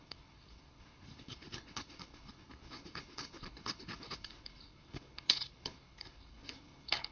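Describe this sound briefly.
A fine-toothed hobby saw cutting a small plastic socket out of a model-kit part: faint, quick rasping strokes.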